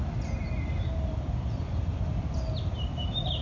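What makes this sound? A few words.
bird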